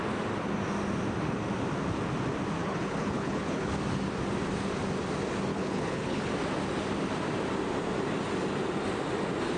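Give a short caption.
R32 subway train pulling out of a station, its motors and steel wheels running on the rails in a steady loud rumble.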